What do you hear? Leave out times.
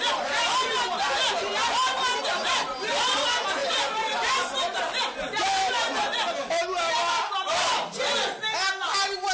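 Several voices praying aloud at once, loud and fervent, overlapping into a continuous shouted babble with no single clear speaker.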